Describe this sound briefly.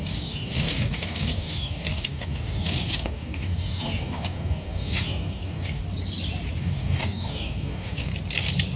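Swamp-forest ambience: a steady high-pitched insect drone.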